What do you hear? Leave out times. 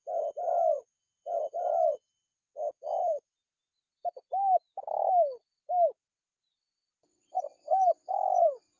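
Spotted dove (tekukur) cooing.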